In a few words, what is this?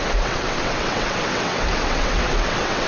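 waterfall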